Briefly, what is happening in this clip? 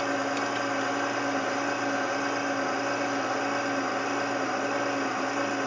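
A few light clicks and taps.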